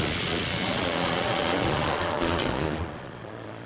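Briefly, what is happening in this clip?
Seoul Metro 2000-series subway car standing at a station, its steady low hum underneath.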